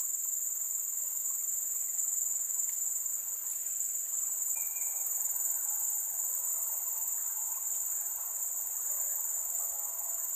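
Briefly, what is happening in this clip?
Steady chorus of insects in tropical forest, a continuous high-pitched drone in two unbroken tones.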